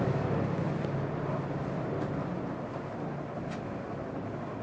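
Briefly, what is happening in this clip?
A vehicle passing by.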